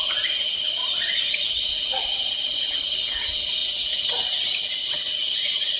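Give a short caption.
Forest insects such as cicadas and crickets droning steadily, with a high, evenly pulsing buzz on top, and a few short bird chirps scattered through.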